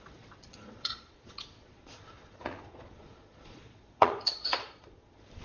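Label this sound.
water tap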